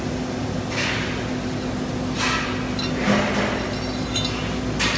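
A few light metallic clinks and taps from the welded steel plates being handled on a steel workbench, with a quick run of clinks near the end, over a steady low hum.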